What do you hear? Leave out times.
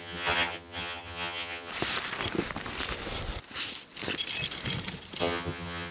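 Snowshoe steps crunching in snow, with clothing rustle and the light clinking of small metal gear.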